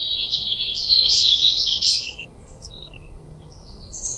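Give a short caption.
Songbirds singing.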